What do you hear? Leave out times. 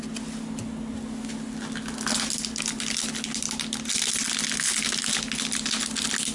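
Clear cellophane wrapper of a trading-card cello pack crinkling in the hands as it is handled and opened.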